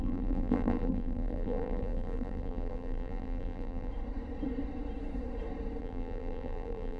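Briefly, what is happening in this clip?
Electric commuter train running, heard from inside the front car.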